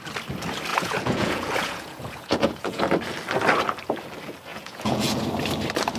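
Kayaks being handled at the water's edge: irregular knocks and splashes. About five seconds in, these change abruptly to a steadier rush.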